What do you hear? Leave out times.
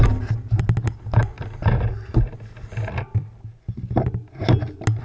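Irregular knocks and rattles over a low rumble: handling noise picked up by a handlebar-mounted action camera as the road bike is moved and turned on gravel.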